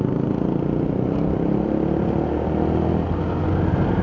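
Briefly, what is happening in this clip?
Motorcycle engine pulling as the bike accelerates.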